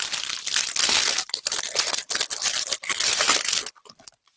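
Clear plastic packaging crinkling and rustling as it is handled. The crinkling is dense for about four seconds, then breaks into a couple of brief crinkles.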